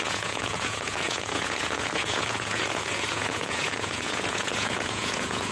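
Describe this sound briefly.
Steady rain falling on an umbrella held overhead: a constant hiss thick with small drop ticks.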